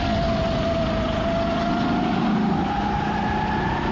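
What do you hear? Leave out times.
Racing kart engine under full throttle, its pitch climbing slowly as it gathers speed.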